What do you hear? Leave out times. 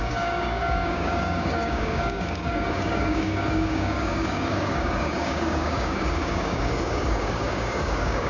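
DE10-class diesel-hydraulic locomotive passing close by with its engine running, hauling new, unpowered Nankai 8300 series cars whose wheels clack over the rail joints.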